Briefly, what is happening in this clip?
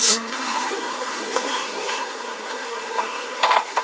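Sharp knocks and clunks of work on a wall-mounted wooden cabinet.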